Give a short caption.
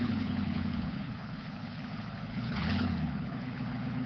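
1992 Ford Bronco's engine revving through a mud hole, with muddy water splashing around the tyres as it pushes through.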